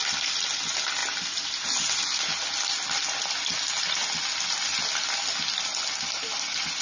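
Freshly added chopped onion frying in hot oil: a steady sizzling hiss peppered with many small crackles, loudest just at the start.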